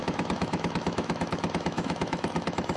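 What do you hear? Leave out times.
Two sharp cracks.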